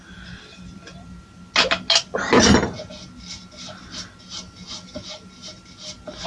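Metal parts of a Devilbiss FLG5 gravity-feed spray gun and a spanner clinking on a bench: two sharp clicks about one and a half seconds in, then a heavier clunk. After that comes a run of faint, quick, evenly spaced ticks while the paint cup is twisted at the gun's inlet.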